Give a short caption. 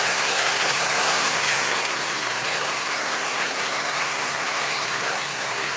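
Sea-Doo GTX personal watercraft running at speed: a steady engine and jet drone under the rushing hiss of its wake spray.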